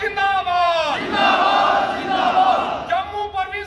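A man shouts a slogan. A crowd of men shouts the response back in unison, and he calls out again near the end: call-and-response protest chanting.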